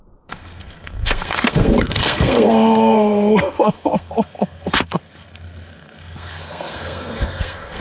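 Knocks and splashing as a slippery speckled trout thrashes free of the angler's grip and drops back into the water beside a plastic kayak, with a drawn-out groan of dismay partway through.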